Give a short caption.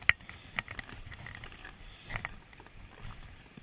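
Hikers' boots crunching on packed snow and trekking pole tips tapping, an irregular run of clicks and scuffs.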